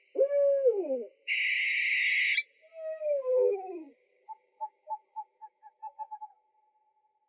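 Owl calls: a descending, wavering call, then a harsh hissing screech lasting about a second, more descending calls, and from about halfway a quick run of short notes.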